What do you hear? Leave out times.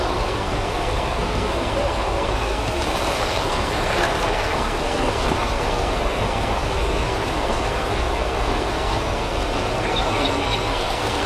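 Steady rushing of the North Thompson River running high in spring flood.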